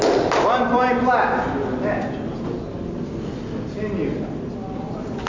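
A voice in a large hall, heard briefly in the first second and a half, with a few sharp knocks in the first half-second and one more near the end.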